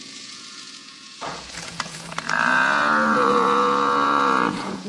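A large animal bellows in one long, loud, moo-like call lasting about two seconds, starting about two and a half seconds in. A softer, wavering call follows near the end.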